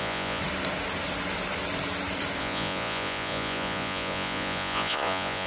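Screwdriver working in the idle-jet passage of a Honda N600 carburetor's aluminum body, with faint ticking as it turns. Two sharp metallic clinks come near the end, over a steady low hum.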